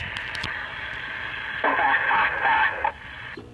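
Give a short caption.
Cobra 142GTL CB radio receiver hissing with steady static through its speaker.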